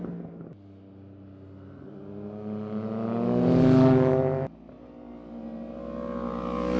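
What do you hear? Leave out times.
Sport motorcycles passing one after another through a corner, each engine revving up as it approaches and dropping in pitch as it goes by. There are about seven passes.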